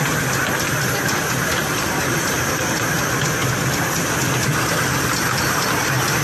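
Ride-on miniature railway train running along its track: a steady rumble of wheels on rails with a low hum from the locomotive and light irregular clicks from the track.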